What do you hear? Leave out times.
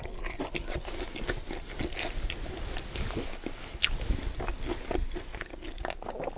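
Close-miked chewing of a mouthful of cauliflower-crust pizza: a steady run of many small, crisp crunches.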